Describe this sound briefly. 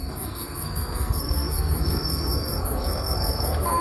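Crickets trilling with high, steady notes in short stretches.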